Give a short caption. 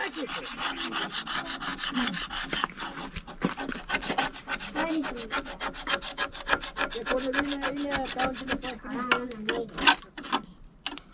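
Fast, steady back-and-forth scraping strokes of a hand tool or abrasive worked over a surface.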